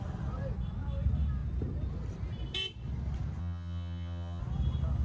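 Steady low rumble of slow street traffic with faint crowd voices. A single short car-horn beep sounds about two and a half seconds in.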